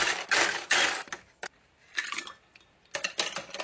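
Ice cubes rattling and scraping as a plastic scoop digs through a countertop ice maker's basket for about a second, then a couple of bursts of cubes clinking into a glass measuring cup of coffee.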